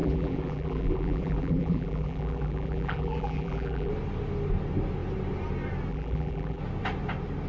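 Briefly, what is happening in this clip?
Diesel railcar's engine running with a steady low rumble, heard from the driver's cab as the train draws into a station and stands at the platform.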